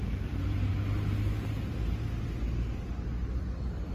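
City street traffic with the steady low hum of a large vehicle's engine, a bus close by, loudest in the first couple of seconds, over a constant rush of road noise.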